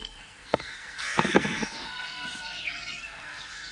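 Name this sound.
crow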